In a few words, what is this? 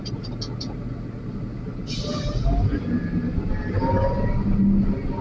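wheel loader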